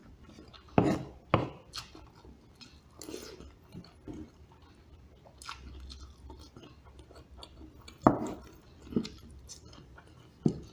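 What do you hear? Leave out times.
Close-miked chewing and eating sounds as a person eats rice with soto kuning chicken: wet mouth noises and irregular short clicks, some from a metal fork against the plate.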